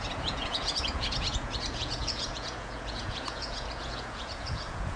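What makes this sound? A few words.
bird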